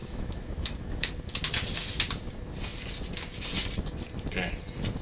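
Irregular crackling and rustling of a small foil packet being squeezed and shaken out over a raw catfish, with wet handling of the fish.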